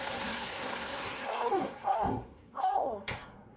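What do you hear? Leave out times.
Electric hand mixer running steadily with its beaters in a metal saucepan of batter.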